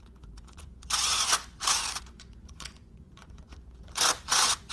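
Cordless power driver on a wobble extension running in short bursts to spin off nuts on the lower engine mount, two bursts about a second in and a quick cluster near the end.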